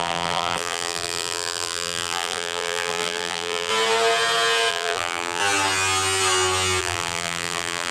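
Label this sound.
electric motor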